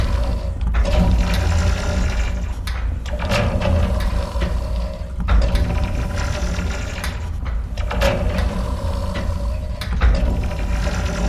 Arivaca Desert (Arizona) - Windmill screaming in the desert
A windmill in the desert of Arizona is screaming while the wind is coming. Those windmills are used to pump water, in order to give water to cattle or wild animals for hunting. The screaming is produced naturally by the central mast on a piece of wood (part of the windmill).
Recorded during a scouting for an upcoming sound art project in Arizona (to be done in 2022).
Many thanks to Barry, Mimi and Jay for their help.
Recorded by a Sound Devices MixPre6
With a MS Schoeps Setup CCM41 + CCM8 in a Zephyx windscreen by Cinela, and a Geofon by LOM (for the metallic sounds)
Sound Ref: AZ210816T005
Recorded on 16th of August 2021
GPS: 31.625619, -111.325112